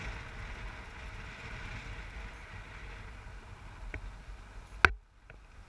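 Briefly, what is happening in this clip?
A car driving along a paved road, its engine and tyre noise a steady low rumble.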